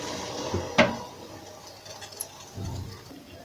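Herbal tea boiling hard in a steel pan on a gas burner, a steady hiss, broken by a single sharp click about a second in, after which it is much quieter.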